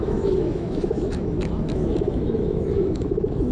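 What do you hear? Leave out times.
A bird's low cooing, repeated again and again, over a steady background hum.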